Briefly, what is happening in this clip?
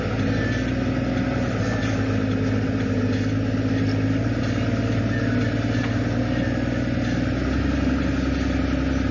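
New Holland Long Reach wheel loader's diesel engine running hard close up while it lifts and dumps a bucket of straw-pack manure.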